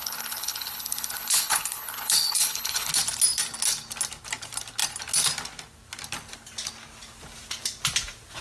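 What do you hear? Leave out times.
Beyblade spinning tops clashing and skittering in a plastic stadium: a run of sharp clicks and knocks.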